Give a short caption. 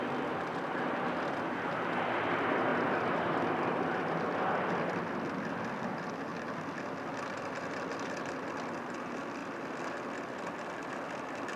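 Airbus A350-941 airliner's Rolls-Royce Trent XWB jet engines at takeoff power.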